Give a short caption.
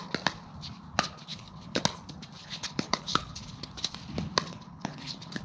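Pickleball paddles striking the hard plastic ball during a doubles rally: sharp pops at irregular intervals, some louder and some fainter.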